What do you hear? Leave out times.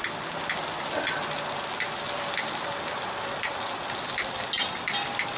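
Diced onions sizzling in a frying pan over a campfire.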